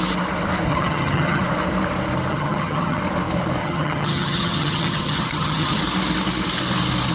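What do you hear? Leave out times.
A steady low hum with several held low tones, engine-like, for most of the stretch.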